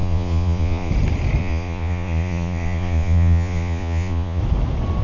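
Wind buffeting the microphone in a steady low rumble, with the whir of a spinning reel being cranked for about three seconds in the middle as a small fish is reeled in.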